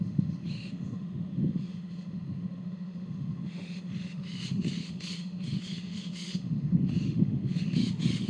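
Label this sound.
bird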